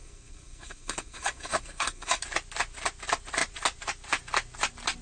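Tarot deck being shuffled by hand: a quick, even run of card clicks, about six a second, starting about a second in.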